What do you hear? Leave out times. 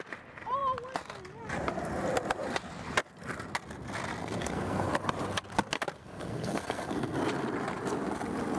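Skateboard wheels rolling over rough asphalt, broken again and again by sharp wooden clacks of the board popping and landing during tricks.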